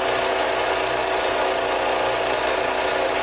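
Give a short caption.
Central Machinery 1 HP 4 x 6 in. horizontal metal-cutting band saw running steadily with its blade cutting through 1-inch steel angle iron.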